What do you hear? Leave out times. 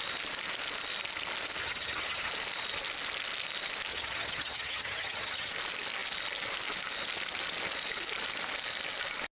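Shrimp deep-frying in a wok of hot oil.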